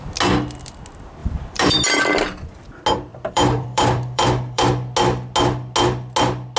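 A hammer knocking on metal at a car's brake back plate: two separate knocks with a little clinking, then a quick, even run of about ten ringing taps, roughly two and a half a second. This is the drum brake adjuster being knocked out of the back plate.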